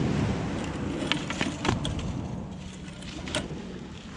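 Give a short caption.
Rustling and scattered light clicks of a landing net being handled to free a freshly caught small Chinook salmon, the mesh and frame knocking against rock.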